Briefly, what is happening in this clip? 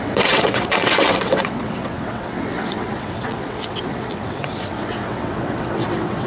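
Hands working small plastic and rubber parts, the rubber grommets being worked off a plastic EVAP purge valve.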